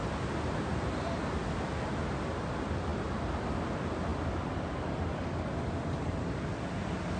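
Steady outdoor rushing noise, an even hiss with a fluttering low rumble and no distinct events.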